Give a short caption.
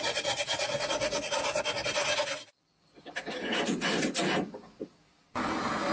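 Hand tool scraping and rasping against the small metal propeller of a tin toy submarine clamped in a vise, in two bouts.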